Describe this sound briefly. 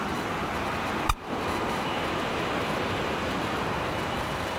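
Jet engines of a twin-engine widebody airliner taxiing, a steady whooshing rush.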